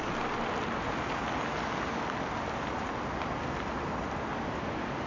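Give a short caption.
City traffic ambience: a steady hum of road noise.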